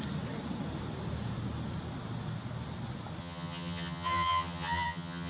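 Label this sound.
monkey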